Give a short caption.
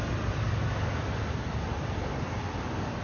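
Steady street traffic running past.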